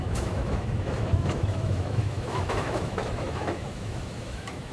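Mine-train roller coaster cars running along the track: a steady low rumble from the wheels on the rails, with scattered clacks and knocks from the cars.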